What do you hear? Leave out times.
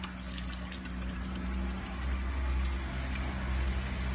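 Water scooped from a plastic dipper and splashed over a cat being bathed, a steady trickling and splashing over a low steady hum.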